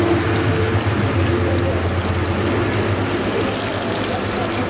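Spiced fish deep-frying in hot oil in a large iron karahi: a steady sizzle and bubbling with small crackles.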